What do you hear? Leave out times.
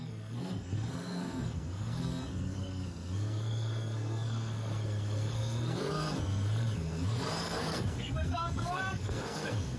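Supercharged mini jet boat engines running hard through river rapids, with rushing water and spray. The engine pitch rises and falls over the waves.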